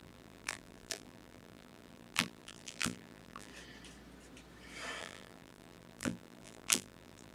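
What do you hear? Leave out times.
Baseball trading cards being flipped through by hand. About ten short, sharp clicks come at uneven intervals as cards slide off and tap against the stack.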